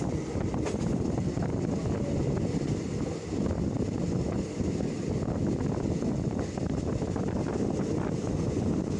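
Passenger train running along the track, heard from inside a carriage: a steady, loud rumble of wheels on rails, with wind noise on the microphone.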